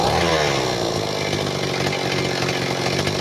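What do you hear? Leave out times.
Old Echo backpack brush cutter's small two-stroke engine running.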